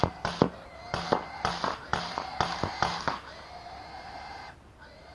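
A rapid string of sharp rifle shots, about three a second, which stops about three and a half seconds in. After it comes a quieter, steady high-pitched whine.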